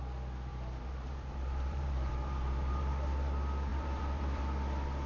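Canal tour boat's motor running steadily under way: a loud low rumble with a faint, steady high whine on two notes.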